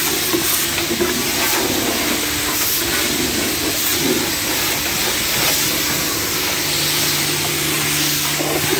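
High-pressure water jet from a pressure washer lance blasting against a van's bodywork and wheel arch: a steady loud hiss of spray with a low hum underneath. The spray cuts off suddenly near the end.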